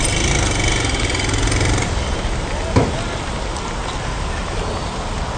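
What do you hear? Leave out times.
Road traffic heard from a moving motorbike in heavy rain through a helmet-mounted action camera, with rain and wind noise on the microphone and a bus running close ahead.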